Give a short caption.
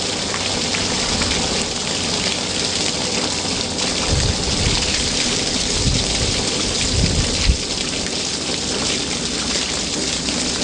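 Steady rain hissing on wet paving, with water gushing from the open bung hole of a full wooden rain barrel and splashing onto a rock and the stones below.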